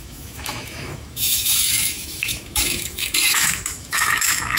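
ARP head stud being run down into the engine block's threaded hole with a hex bit on a ratchet: a faint, intermittent scratchy, hissing nasty noise from the threads. The owner puts it down to the stud's nipple tip pushing out the air pocket at the bottom of the hole.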